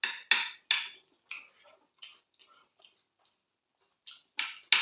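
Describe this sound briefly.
A person eating rice and stew: chewing and mouth sounds, with a metal spoon clinking and scraping in a glass dish.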